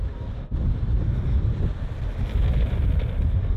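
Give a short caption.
Wind buffeting the microphone of a camera moving fast downhill.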